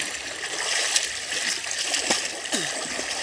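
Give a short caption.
Shallow river water splashing and sloshing as a bather comes up from under the surface and crawls through it on hands and knees, with scattered gurgles.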